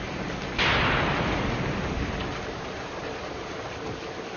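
Heavy rain pouring down steadily. Just under a second in, a sudden loud thunderclap breaks over it and fades away over about two seconds.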